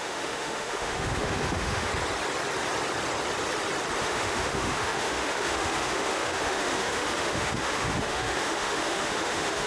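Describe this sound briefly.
Steady rush of a waterfall splashing onto a rocky creek bed.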